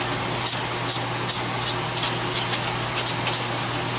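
Tombow brush marker tip drawn across cardstock in quick, short strokes, about ten light scratchy swishes as grass blades are coloured in.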